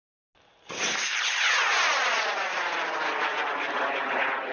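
High-power hobby rocket motor burning as the rocket lifts off and climbs: a loud rushing roar that starts abruptly about a second in, with a whoosh whose tone sweeps steadily downward as the rocket climbs away.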